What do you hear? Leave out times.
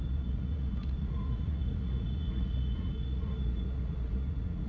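Steady low rumble of engine and road noise from a moving vehicle, with no pauses.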